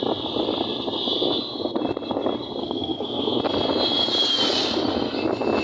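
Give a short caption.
Wind buffeting the microphone and road noise from a moving vehicle, a dense fluttering rush.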